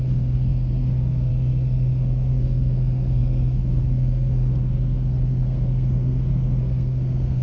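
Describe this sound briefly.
Piston engine and propeller of a single-engine high-wing light aircraft, heard from inside the cabin.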